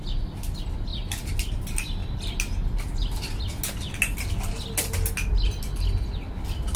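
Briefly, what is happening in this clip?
Sparrows chirping again and again at a wooden balcony bird feeder.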